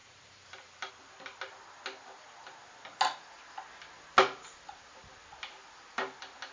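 Irregular light clicks and taps from the parts of a switched-off Black & Decker G650 angle grinder being handled at the disc guard and spindle, with two sharper knocks about two and a half and four seconds in.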